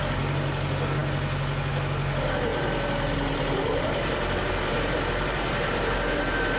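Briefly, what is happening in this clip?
A heavy diesel engine running steadily under load, its note shifting up and down a few times.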